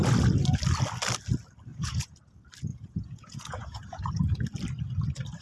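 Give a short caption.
Sea water splashing and trickling in uneven surges, over a low rumble.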